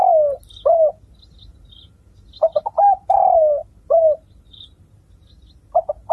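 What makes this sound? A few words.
pigeon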